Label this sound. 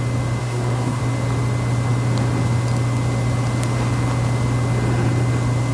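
hum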